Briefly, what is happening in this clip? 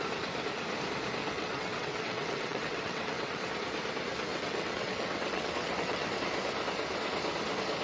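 Wire harness braiding machine running.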